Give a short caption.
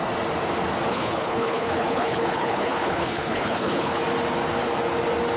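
Cabin sound of an Ikarus 256 coach at cruising speed, with the whine of its RABA rear axle running over the diesel and road noise.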